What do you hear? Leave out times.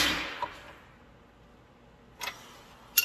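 Hand tools working the threaded gauge-wheel-arm bushing and bolt on a corn planter row unit: short runs of ratchet clicking and scattered metal clicks and clinks.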